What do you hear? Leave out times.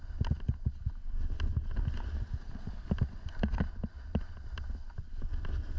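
Heavy wind rumble on the microphone, with irregular knocks and clatters throughout, as of a snowboard sliding and chattering over hard snow.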